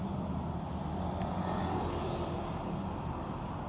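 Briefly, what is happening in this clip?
Road traffic.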